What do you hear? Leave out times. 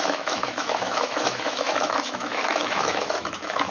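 Hand whisk beating a thin liquid batter of eggs, sugar, oil and milk in a stainless steel mixing bowl: a continuous wet, sloshing stir.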